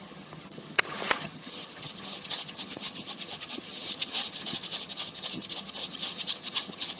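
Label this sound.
rubbing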